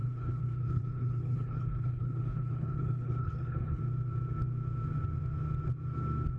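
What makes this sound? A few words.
boat engine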